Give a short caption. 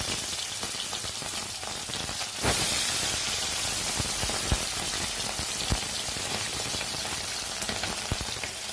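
Pieces of marinated khoira fish, a hilsa-like fish, frying in hot mustard oil in a kadai: a steady loud sizzle that flares up suddenly several times as more pieces go into the oil.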